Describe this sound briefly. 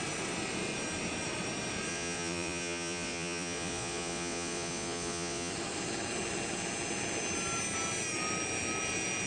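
Handheld Dremel rotary tool running at high speed, its polishing tip held with light pressure against a small revolver part: a steady high motor whine over a rubbing hiss, the pitch sagging slightly now and then as the tip bears on the metal.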